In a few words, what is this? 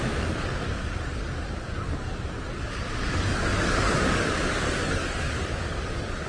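ocean waves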